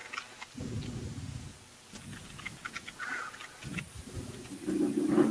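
Scattered keystrokes on a computer keyboard with soft low thumps, as code is edited in a terminal text editor. A brief low murmur comes near the end.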